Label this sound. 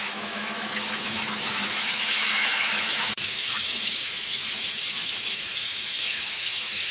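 tap water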